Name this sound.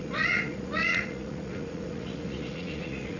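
animal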